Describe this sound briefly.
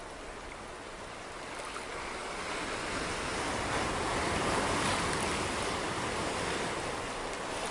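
Ocean surf and wind ambience, a steady rushing wash that swells and ebbs.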